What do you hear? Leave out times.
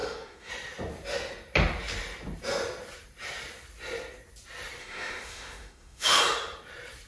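A man panting hard from exertion during a high-intensity dumbbell snatch workout.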